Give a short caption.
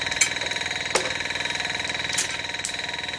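Small tank-type airbrush compressor running steadily with an even motor hum. A few light metallic clicks come from the hose fittings being handled.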